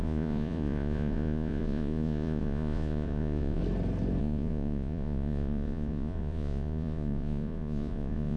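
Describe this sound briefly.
Small outboard motor running at a steady speed, pushing an inflatable boat along, with water splashing along the rubber hull.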